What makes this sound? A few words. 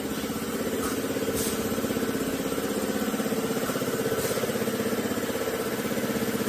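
air compressor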